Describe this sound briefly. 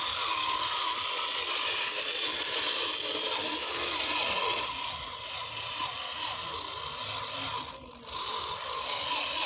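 Electric motor and gear drive of a 1/10-scale RC rock crawler whirring as it drives, changing in level with the throttle, with some rattling.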